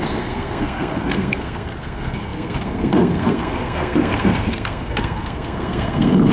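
Coxed four rowing shell under way: oars knocking in their gates and blades splashing in the water at each stroke, about every two seconds.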